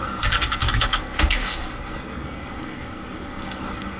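Typing on a computer keyboard: a quick run of keystrokes ending in one harder key press about one and a half seconds in, then two faint clicks near the end.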